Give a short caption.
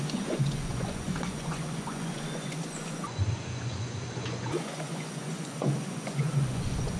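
Paddle strokes of a Hunter 285 fishing kayak moving through shallow floodwater between trees.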